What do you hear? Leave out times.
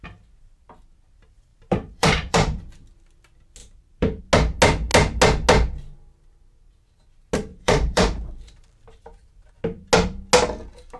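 Wooden mallet striking a solid oak chair seat to knock it loose from the back spindles and take the chair apart. The blows come as sharp knocks in quick bursts of three to five.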